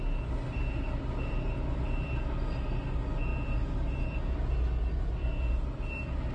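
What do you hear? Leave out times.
Case excavator's diesel engine running under load as the machine tracks onto a trailer, heard from inside the cab.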